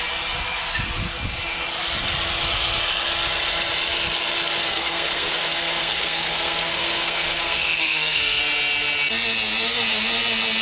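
Small angle grinder cutting through a bolt on the rusted rear number-plate bracket of a Scania truck. The bolt cannot be unscrewed and has to be cut off. It runs steadily for about eleven seconds, its pitch dropping as the disc bites, then stops, and a hammer strikes the bracket just before the end.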